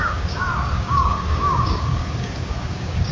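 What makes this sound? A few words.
bird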